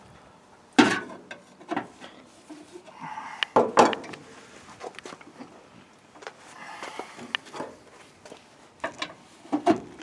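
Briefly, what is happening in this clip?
Irregular metal knocks, clunks and scraping from a seized front brake drum on a 1967 Ford Galaxie 500 being twisted and pried loose; the brake shoes are rusted to the drum after years of sitting.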